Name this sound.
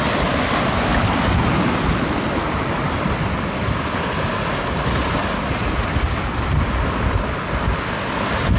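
sea waves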